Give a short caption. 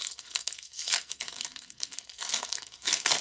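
A foil trading-card pack wrapper being crinkled and torn open by hand, a dense run of crackling that starts abruptly and keeps going in uneven bursts.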